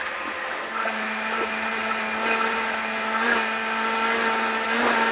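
Skoda Fabia Rally2's turbocharged four-cylinder engine heard from inside the cabin, pulling hard flat out on a gravel stage; its steady high-revving note settles in about a second in and climbs slightly, over a steady hiss of tyres on gravel.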